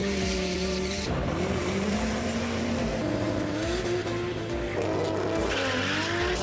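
Drag-race cars revving hard with tyres spinning and squealing through burnouts and launches. The engine note holds high, then rises and dips, changing abruptly several times as clips cut from one car to another.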